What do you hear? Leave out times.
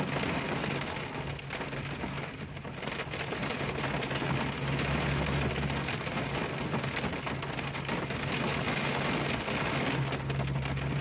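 Rain falling on a car windshield, heard from inside the car: a steady, dense hiss of drops with many small ticks, over a low steady hum.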